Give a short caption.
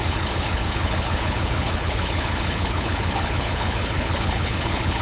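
A machine running with a rapid, steady mechanical beat.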